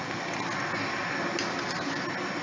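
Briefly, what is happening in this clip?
A stainless pot of sea moss at a rolling boil on a gas stove: steady bubbling, with a few sharp ticks scattered through it. The sea moss is almost boiled down.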